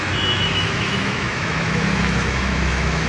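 Road traffic noise: a steady hum of passing vehicles, with a low rumble swelling in the middle and fading again.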